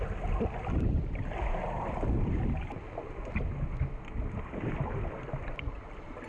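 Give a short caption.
Water sloshing and bubbling heard underwater: a muffled, uneven low rumble with scattered small clicks as a swimmer moves and dives.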